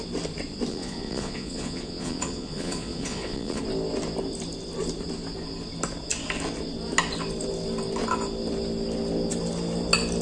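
Metal spoon clicking and scraping against ceramic bowls as rice and noodles are scooped, a few light clinks, mostly from about six seconds in, over a steady high-pitched background drone.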